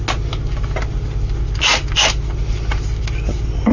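Metal tool handling at a cordless drill and its bits: a sharp click, then two short rasping bursts close together about two seconds in, and another click near the end.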